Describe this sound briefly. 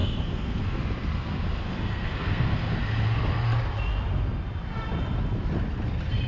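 City road traffic heard from a moving car: a steady rumble of engines and tyres, with several short car horn toots along the way.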